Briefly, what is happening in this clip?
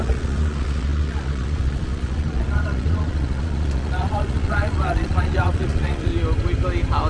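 ATV engine idling with a steady low rumble.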